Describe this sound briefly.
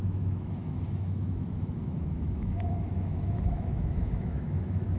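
Crickets chirring in a constant high drone over a steady low rumble, with a few faint ticks.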